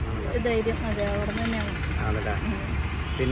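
Speech over the steady low rumble of a car's interior, the engine and cabin noise heard from inside the car.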